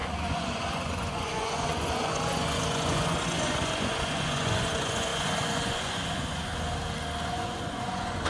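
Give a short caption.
Diesel engine of a CAT 259D compact track loader running under load as the machine drives and turns, its pitch rising and falling.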